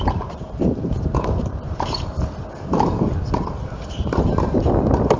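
Tennis rally on a hard court: racket strikes and ball bounces in an irregular series of sharp knocks.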